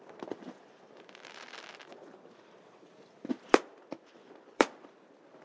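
Aerial fireworks shells bursting: scattered pops, a spell of crackling about a second in, then two loud bangs about a second apart past the middle.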